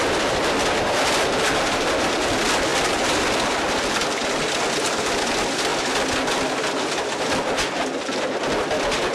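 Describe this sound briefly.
Cumberland CXS 1200 shredder's rotor tearing up heavy-duty nylon buckets: a loud, continuous din of cracking and crunching plastic.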